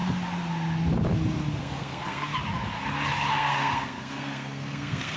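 Chrysler Avenger saloon's four-cylinder engine running hard as the car passes and turns into a bend, with tyres squealing from about two and a half seconds in until just after four.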